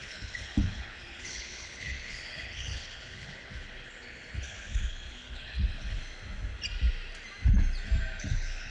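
Badminton players' shoes thumping and squeaking on a hardwood gym floor during a rally, with a few sharp clicks; the heaviest thump comes near the end.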